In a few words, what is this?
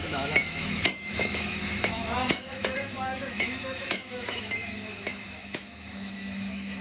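drill press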